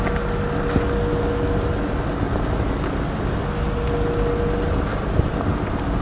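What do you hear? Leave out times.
Toyota Soarer GT Twin Turbo L's engine idling steadily.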